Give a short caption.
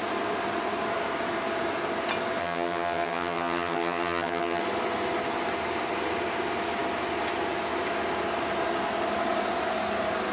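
Bullard Cutmaster 42 vertical turret lathe running.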